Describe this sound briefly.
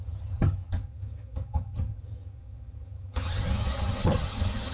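Power drill running in three bursts.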